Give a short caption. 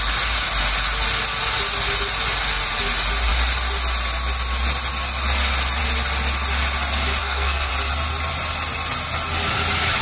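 Electric angle grinder running steadily with a sanding disc pressed against a knife handle, shaping and smoothing it; a continuous hissing grind.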